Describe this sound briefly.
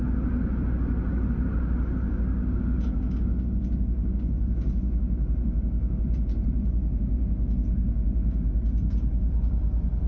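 MTR Airport Express train cabin noise while running: a steady low rumble.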